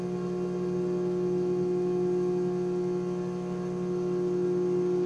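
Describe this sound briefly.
GE microwave oven running on high, a steady electrical hum with the turntable motor turning, while the oven fails to heat the water inside: the sign of a fault in the magnetron or its high-voltage parts.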